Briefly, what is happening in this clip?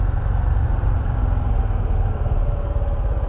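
Honda CT125 Hunter Cub's 125 cc single-cylinder four-stroke engine running steadily while the bike is ridden along a road, with heavy wind rumble on the microphone.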